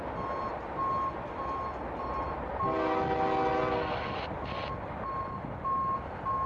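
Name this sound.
train horn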